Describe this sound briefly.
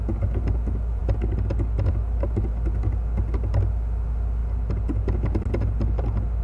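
Typing on a computer keyboard: irregular runs of quick key clicks, with short pauses between bursts. A steady low hum lies underneath.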